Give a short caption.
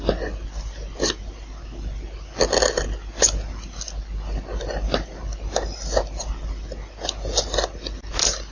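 Hobby knife blade cutting and scraping a slot into a painted foam rudder, in short scratchy strokes and clicks.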